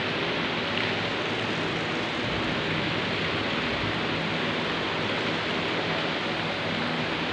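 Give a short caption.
Heavy rain falling, a loud steady hiss.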